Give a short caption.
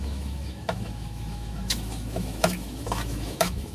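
Fork and spoon clinking and scraping on a plate as fish and rice are picked apart: many short clicks at irregular intervals.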